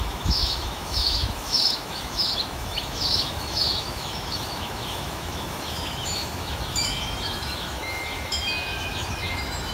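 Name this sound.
wind chime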